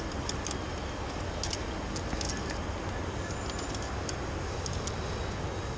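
Steady low rumble of wind and city noise high on a building's facade, with scattered light clicks from the rope-access gear and squeegee.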